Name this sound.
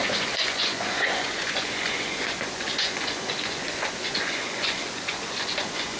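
puppies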